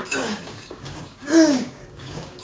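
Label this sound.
man groaning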